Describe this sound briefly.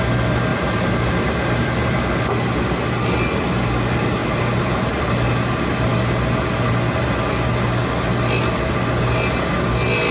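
Surface grinder and its rotary phase converter running with a steady hum.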